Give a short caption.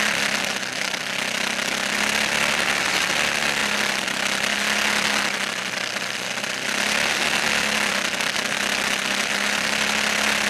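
An engine running steadily with a loud, rushing noise.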